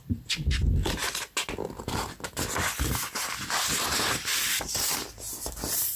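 Pages of a paperback picture book being turned and handled close to the microphone: irregular paper rustling and crinkling with small clicks and a few soft handling bumps.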